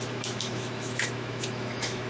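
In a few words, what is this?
handling noise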